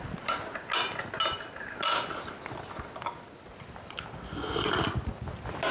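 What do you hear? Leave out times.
Light clinks of china teacups, saucers and plates on a glass table during a meal, a handful of short sharp clicks spread out.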